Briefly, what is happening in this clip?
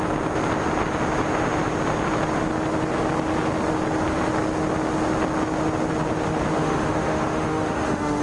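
Electric motor and propeller of an E-flite Timber RC plane running under power, heard from an onboard camera as a steady whine over wind rush.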